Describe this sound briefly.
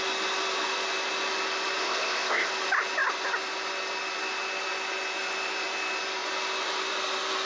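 Vacuum cleaner with a hose nozzle running steadily, a constant whine at an even level.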